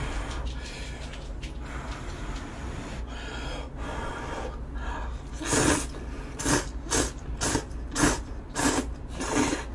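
A person slurping ramen noodles in a run of loud, quick pulls, about two a second, starting about halfway through.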